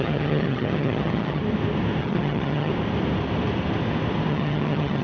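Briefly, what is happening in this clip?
Diesel-electric locomotive engine running steadily at close range.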